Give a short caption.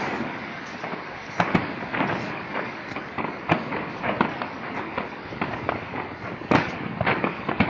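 Fireworks display going off without pause: a continuous crackle of many bursts.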